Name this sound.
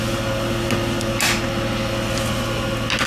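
pry tool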